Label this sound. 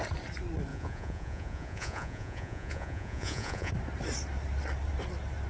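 boxing punches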